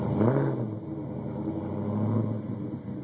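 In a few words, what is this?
car engine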